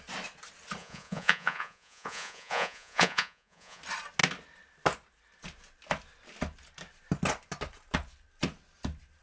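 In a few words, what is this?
trowel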